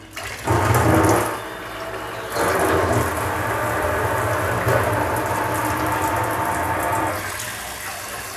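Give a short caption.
Water running from an instant electric water heater tap through a shower-type diverter nozzle.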